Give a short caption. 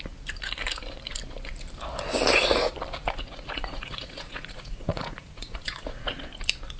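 Close-miked eating of mapo tofu over rice: continuous wet chewing and mouth noises.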